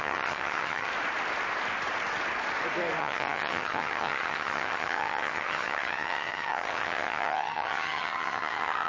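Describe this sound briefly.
Studio audience applauding steadily.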